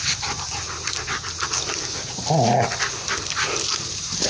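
A dog panting in quick short puffs as it pushes a ball along with its nose, with a brief low grunt about two and a half seconds in.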